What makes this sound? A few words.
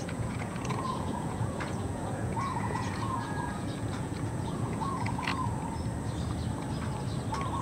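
bird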